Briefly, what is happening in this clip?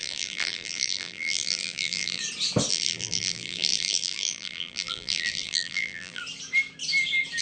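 Many caged lovebirds and cockatiels chirping and chattering without a break.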